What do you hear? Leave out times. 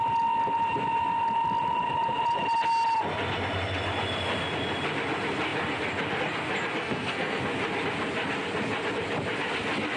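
Fairy Queen steam train running, with steady rail clatter.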